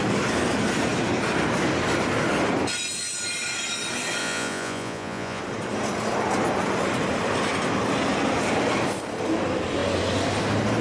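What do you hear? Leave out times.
Double-stack intermodal freight train rolling past at close range: steel wheels on the rails make a loud, steady rumble with clicking over the rail joints.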